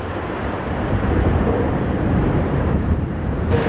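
Airbus A330-323X's twin Pratt & Whitney PW4000 turbofans rumbling at high thrust as the airliner climbs away, with wind noise on the microphone. Near the end the sound cuts abruptly to another jet's engine noise with a steady whine in it.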